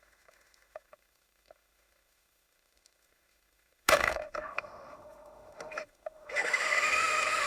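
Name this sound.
speargun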